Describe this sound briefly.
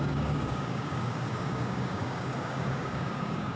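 Street traffic at a city intersection: motor scooters and cars passing, with a city bus going by close.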